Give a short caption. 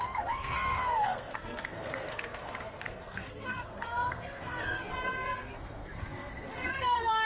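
Young children's voices calling out across a ballfield.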